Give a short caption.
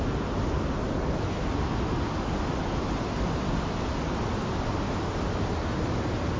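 Loud, steady rush of running water.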